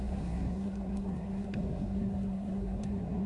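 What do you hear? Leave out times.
Talbot motorhome's engine running at a steady low speed, a constant drone with a low rumble beneath it.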